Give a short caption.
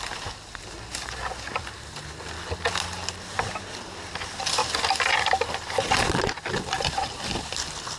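Dry oak leaves and twigs rustling and brushing against a tree climber and his helmet camera as he lowers himself on a rope through the branches.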